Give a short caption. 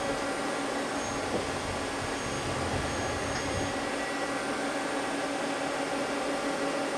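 Steady, many-toned hum of a powered-up Mazak CNC lathe standing idle with its spindle stopped, and a few faint clicks from control-panel keys being pressed.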